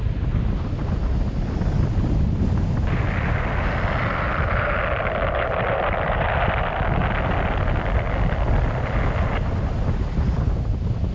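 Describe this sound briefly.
Wind buffeting the microphone of a paraglider pilot in flight, a steady low rumble.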